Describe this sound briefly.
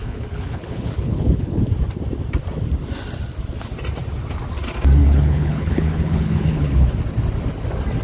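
Low engine and road rumble from inside a slowly moving car.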